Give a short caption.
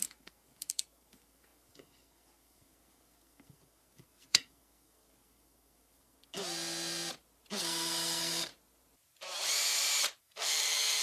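Cordless drill's keyless chuck clicking as it is tightened by hand, with a few light knocks.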